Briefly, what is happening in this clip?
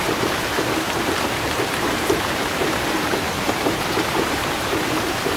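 Steady hiss of falling or running water, like rain.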